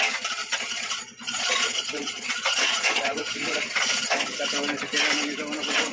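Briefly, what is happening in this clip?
Steel chains of a chain hoist jangling and clinking continuously, with sharp metal-on-metal clicks, as men work the hoist rigged to a Toyota 1C engine in its bay.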